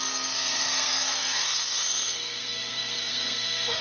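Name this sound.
table saw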